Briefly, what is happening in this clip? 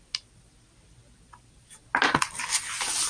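Pages of a hardcover picture book being turned and the book being handled.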